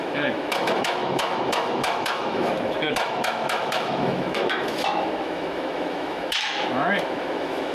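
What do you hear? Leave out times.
Arc welder hissing and crackling as it lays a bead on thin body steel.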